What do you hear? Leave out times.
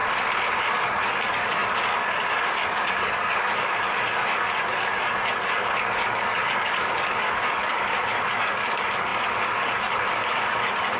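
Milling machine running steadily with a fast, even rattle, its spindle turning an edge finder.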